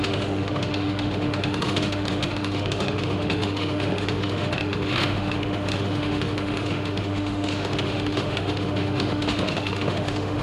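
Computer keyboard typing, a dense run of quick, irregular key clicks, over a steady low electrical hum.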